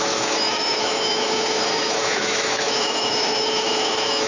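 Surface grinder wheel grinding across the steel top of a magnetic chuck: a steady hiss of the cut over the running wheel's hum. Its higher tones drop out and come back a few times as the wheel crosses the plate.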